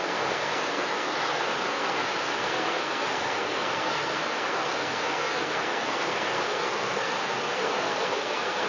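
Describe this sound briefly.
Rushing river water, a steady, even hiss with no breaks.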